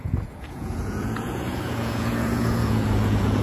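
A car's engine and tyres as it drives closer, a steady low hum that starts about half a second in and grows gradually louder.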